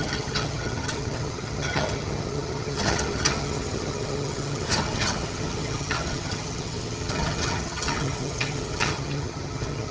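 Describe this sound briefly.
Hitachi hydraulic excavator's diesel engine running steadily while the bucket digs soil, with repeated clanks and knocks from the bucket and boom linkage.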